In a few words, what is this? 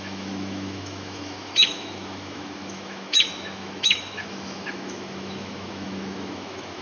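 robin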